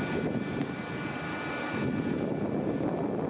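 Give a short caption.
Bombardier Flexity 2 tram approaching along street track, its electric drive giving a steady high whine over a rumble of wheels and street noise.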